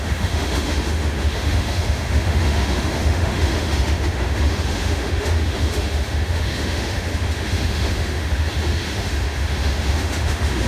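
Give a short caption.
Freight train of covered hopper cars rolling past close by: a steady low rumble with a regular clacking of wheels over rail joints.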